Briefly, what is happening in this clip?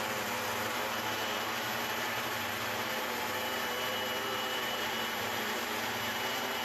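Multirotor agricultural spraying drone's electric motors and propellers running steadily, an even whir with several held tones that barely change in pitch.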